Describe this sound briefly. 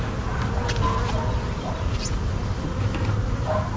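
Honeybees humming over an open hive box, with a few sharp clicks.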